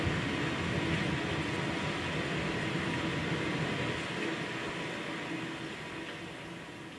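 Steady rushing ambient noise on a projected video's soundtrack, heard through the hall's speakers: it swells in at the start and slowly fades toward the end.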